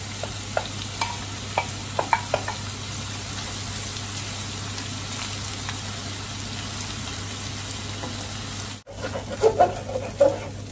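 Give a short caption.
Fried rice sizzling in a hot frying pan while it is stirred and turned with a wooden spoon.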